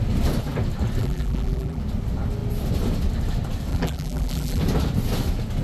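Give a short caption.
Cabin ride noise of a Hyundai New Super Aerocity city bus under way: a steady low rumble from its C6AF Q290 CNG engine and the road, with a few short rattles or clatters of the cabin fittings.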